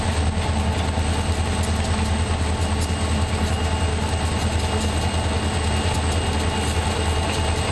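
EMD SD40-2 diesel locomotive running steadily under power at cruising speed, heard from a vehicle pacing alongside. A steady low drone with no breaks.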